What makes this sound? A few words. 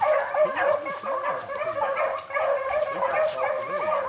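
beagles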